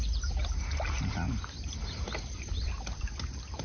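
Shallow river water flowing and lapping, under a low rumble of wind on the microphone that eases off over the first seconds. A few light clicks come in the second half.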